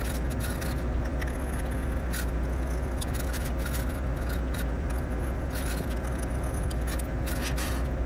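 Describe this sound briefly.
Wooden-handled carving knife slicing into a thin wooden board: a string of faint, short, crisp snicks as the blade cuts feather lines.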